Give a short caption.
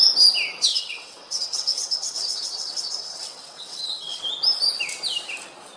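Oriental magpie-robin (kacer) singing continuously in repeated phrases of clear, varied whistled notes, with a few high buzzy trills among them, over a faint steady background hiss.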